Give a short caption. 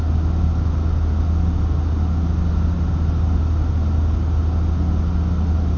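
Steady low hum of room tone, unchanging throughout, with no distinct events.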